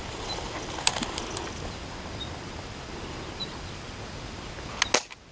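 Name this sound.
airsoft gun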